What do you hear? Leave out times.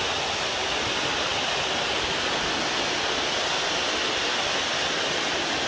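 Pressure washer wand's high-pressure water jet spraying steadily against a stone-aggregate building facade, a continuous loud hiss as it blasts grime off the wall.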